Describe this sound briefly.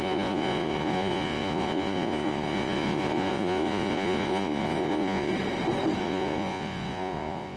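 Loaded freight train of covered hopper wagons rolling past at low speed, wheels rumbling and clattering on the rails with steady ringing tones above the rumble.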